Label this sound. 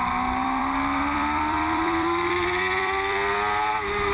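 motorcycle engine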